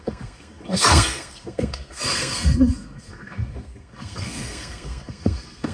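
Border Collie and Jack Russell terrier puppies play-fighting: irregular breathy huffs and scuffling of bodies against fabric, with the loudest huff about half a second in.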